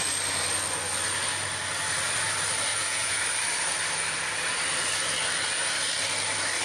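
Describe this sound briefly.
Diesel-electric locomotive propelling a train of SA passenger carriages out of the platform.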